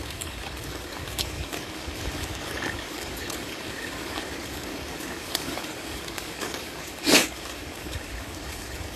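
Footsteps and rustling on a dirt path during a walk with a leashed dog: a steady rustling haze with scattered light clicks, and one short, loud burst about seven seconds in.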